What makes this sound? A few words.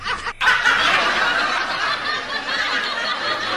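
people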